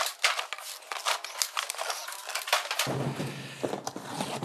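Cardboard boxes being opened and hard plastic interlocking floor tiles (Swisstrax Ribtrax) being handled and stacked: a quick run of sharp clicks and knocks with cardboard rustling.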